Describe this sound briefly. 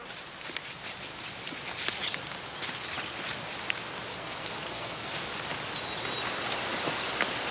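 Rustling and crackling in dry leaf litter and brush, full of small sharp snaps.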